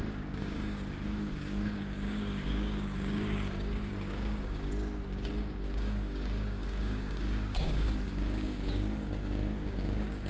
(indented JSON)
{
  "title": "cologne, oberlaender wall, friedenspark, rasen mähen",
  "date": "2008-06-20 14:22:00",
  "description": "städtische parkpflegearbeiten, vormittags\nsoundmap nrw:\nsocial ambiences/ listen to the people - in & outdoor nearfield recordings",
  "latitude": "50.92",
  "longitude": "6.97",
  "altitude": "52",
  "timezone": "Europe/Berlin"
}